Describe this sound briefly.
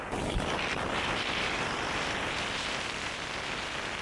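Riding noise on a 1974 Triumph Trophy 500cc parallel-twin motorcycle: a steady rush of wind and running noise with no clear engine note.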